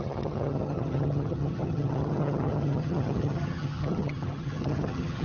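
Steady low hum of the 2015 Ford F-250's 6.2-liter gas V8 idling, with wind rumble on the microphone.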